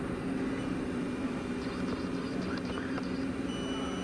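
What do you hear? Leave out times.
2012 Haas VF-2 CNC vertical mill running a machining cycle with flood coolant spraying inside the enclosure: a steady machine hum with a low tone under a hiss.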